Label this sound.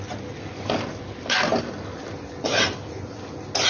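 spatula in wok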